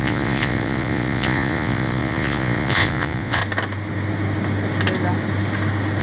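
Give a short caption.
Steady low hum of supermarket refrigeration, broken by a few sharp clicks and rattles from a plastic shopping trolley being pushed.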